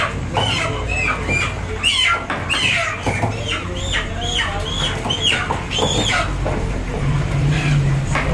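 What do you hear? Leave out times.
Chickens clucking and squawking in a chicken shop, many short calls one after another, with voices and frequent short knocks alongside.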